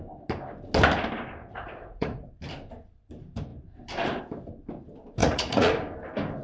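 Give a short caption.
Table football play: a quick, irregular series of hard knocks and cracks as the plastic figures strike the ball and the ball bangs around the table.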